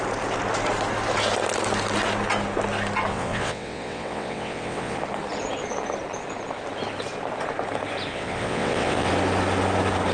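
Full-size Chevy Silverado pickup crawling along a dirt forest trail: a low, steady engine hum with tyres crackling over leaf litter and twigs, loudest about one and a half seconds in. Later the truck is heard from further off, and near the end its engine note rises briefly as it climbs toward the camera.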